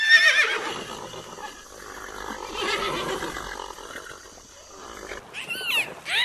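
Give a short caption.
Horse whinnying.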